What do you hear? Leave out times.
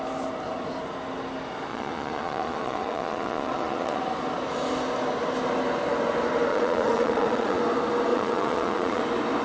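A DB Class 111 electric locomotive hauling a rake of coaches through the station: a steady wheel-on-rail rumble with a hum at several pitches, growing gradually louder as the train draws nearer.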